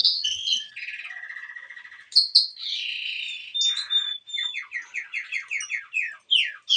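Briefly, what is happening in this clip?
Birds singing and chirping: a near-continuous, varied run of fast trills, buzzy chirps and short whistled notes, broken by brief pauses.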